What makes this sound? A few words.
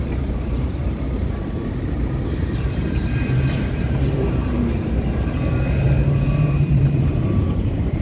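reversing alarm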